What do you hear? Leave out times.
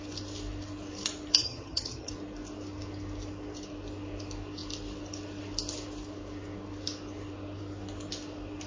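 African grey parrot biting and crunching a piece of food held in its foot: scattered crisp clicks and cracks from its beak.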